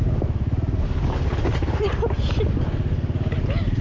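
Motorbike engine running at low speed with a rapid, even low putter, heard from the pillion seat while riding.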